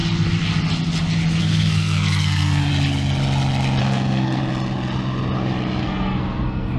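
P-51 Mustang's V-12 Merlin engine at full take-off power, a loud, steady drone. Its pitch drops a little about two and a half seconds in as the plane passes and climbs away.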